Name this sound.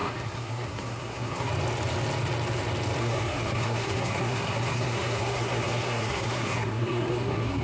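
simmering pot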